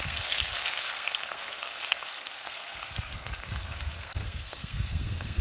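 Strips of burdock root and carrot deep-frying in a pan of hot oil: a dense sizzling crackle with many small pops. A low rumble comes and goes underneath.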